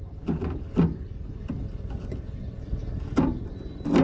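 Steady low rumble of wind and water around a small fishing boat, broken by four short knocks or slaps. The loudest comes near the end.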